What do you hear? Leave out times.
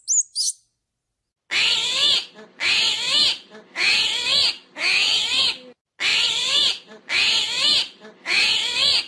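Animal calls: a quick run of about ten short, high chirps.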